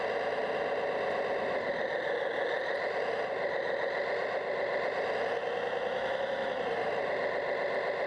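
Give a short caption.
Running sound of a radio-controlled Liebherr 741 bulldozer model on the move: a steady, engine-like drone that dips and rises in pitch several times as it works.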